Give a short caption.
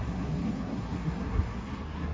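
Class 171 Turbostar diesel multiple unit pulling away.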